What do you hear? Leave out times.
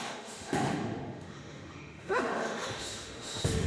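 Kickboxing pad work.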